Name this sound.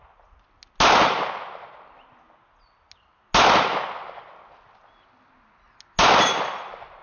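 pistol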